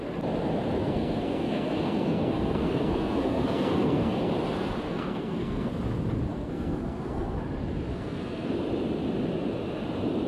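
Steady heavy wind rumble on the microphone over surf breaking and washing up the beach, swelling and easing slightly.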